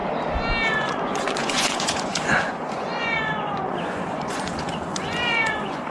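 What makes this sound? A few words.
cat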